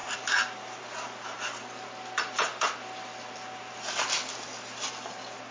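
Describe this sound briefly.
Light taps and clatter of a metal muffin tin on a countertop as pastry rounds are pressed into its cups.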